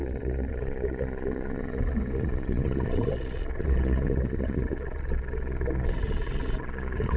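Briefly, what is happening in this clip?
Scuba diver breathing on a regulator underwater, heard through the camera housing.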